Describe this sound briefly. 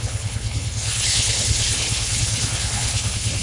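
Masala-coated fish pieces sizzling on a hot grill grate over charcoal in a clay tandoor.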